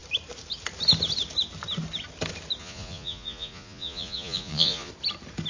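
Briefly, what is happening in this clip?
Easter Egger and Buckeye chicks peeping without a break, many short high cheeps overlapping, with a few faint taps of beaks pecking at a plastic food tub.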